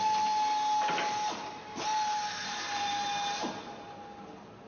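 Drill drilling out aluminium rivets to free an extrusion from a Lancaster fuselage former's web: a steady high whine with hiss, in two runs of under two seconds each with a short break between, stopping about a second before the end.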